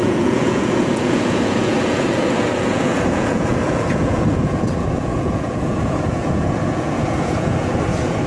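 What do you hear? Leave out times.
Dyna-Glo Delux RMC-FA60DGD propane forced-air torpedo heater running: a steady, even rush of its fan and propane burner.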